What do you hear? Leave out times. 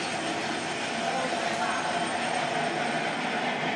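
Steady rumbling drone of a steamship's machinery heard inside the ship, with a few held humming tones, slowly growing louder.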